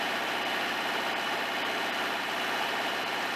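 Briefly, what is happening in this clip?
Engine-driven welder's engine running steadily at idle.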